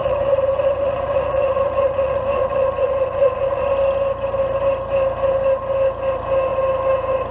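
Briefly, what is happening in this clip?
Case Comfort King tractor engine running under way.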